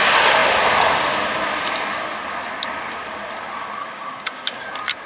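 Rustling and scraping of Volkswagen Golf Mk3 rear drum brake shoes being handled while a return spring is fitted by hand. This is followed by several sharp metallic clicks of the spring and shoe parts knocking together.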